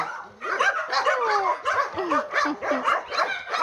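A dog making a quick run of short whines and yelps, each cry falling in pitch, about three a second.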